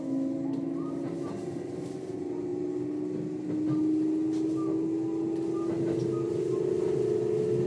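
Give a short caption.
Kintetsu 1026 series train's Hitachi GTO-VVVF traction inverter heard from inside the car: a motor tone that climbs slowly in pitch as the train gains speed.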